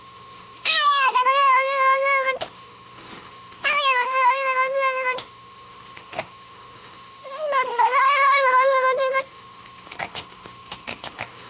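Tabby cat yowling in long, wavering calls: three of them, about three seconds apart, with a few light clicks near the end.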